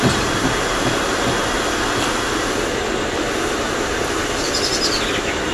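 Steady rushing background noise, with a few footsteps crunching on gravel about four and a half seconds in.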